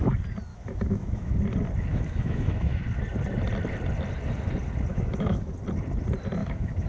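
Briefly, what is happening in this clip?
Wind buffeting the microphone of a selfie-stick action camera on a tandem paraglider in flight.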